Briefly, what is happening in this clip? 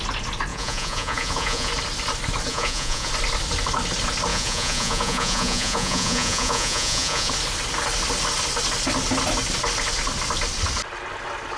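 Hands working raw minced meat with chopped onion and spices in a ceramic bowl.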